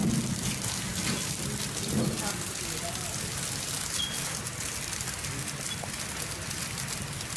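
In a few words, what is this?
packing machine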